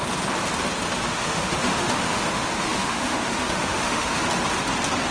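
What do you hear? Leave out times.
Heavy rain pouring down, a steady hiss of the downpour on the street, cars and ground.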